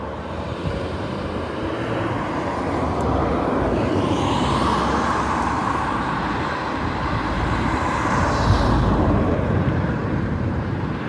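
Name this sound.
road traffic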